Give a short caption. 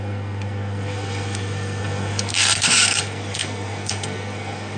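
Handling noise from gathering roses and greenery into a hand-tied bunch.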